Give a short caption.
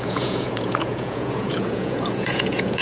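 Close-miked chewing and biting of a taco bowl, with short crisp crackles of the hard tortilla shell scattered throughout.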